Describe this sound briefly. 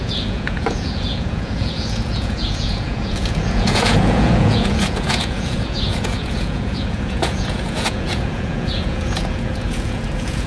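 Small birds chirping repeatedly in the background, many short high chirps, over a steady outdoor hum.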